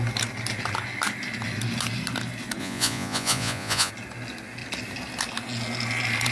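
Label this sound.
toy train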